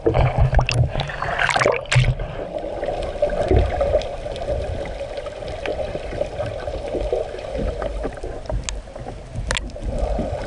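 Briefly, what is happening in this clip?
Underwater sound picked up by a camera just below the surface: a steady hum with scattered gurgles and soft knocks.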